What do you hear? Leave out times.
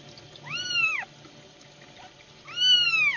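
Newborn kitten mewing repeatedly, each call rising and falling in pitch.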